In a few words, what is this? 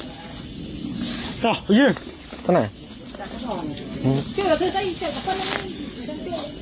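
voice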